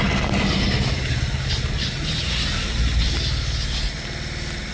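Small engine driving a Bordeaux-mixture spray pump, running steadily with a low hum. There is a sharp click about half a second in, and the sound drops a little in level about four seconds in.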